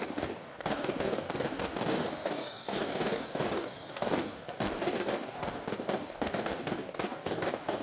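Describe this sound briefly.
Fireworks going off in a dense, continuous barrage of rapid bangs and crackles.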